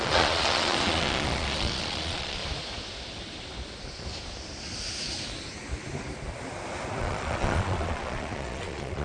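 Storm surf breaking and washing in, mixed with gusting wind buffeting the microphone. It is loudest at the start, eases off, then surges again about eight seconds in.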